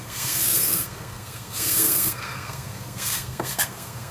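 Black permanent marker drawing on paper: two faint, scratchy strokes of about half a second each, about a half and two seconds in, followed by a few light ticks of the tip.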